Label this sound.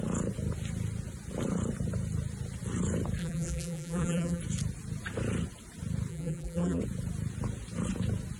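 cat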